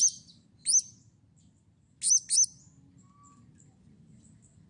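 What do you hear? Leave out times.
Blue-crowned hanging parrot (serindit) calling: loud, shrill, very high-pitched chirps in quick runs of several notes with short pauses between.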